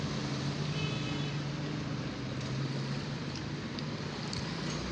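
Steady low hum over an even background noise in a restaurant dining room, the kind a fan or air conditioner makes.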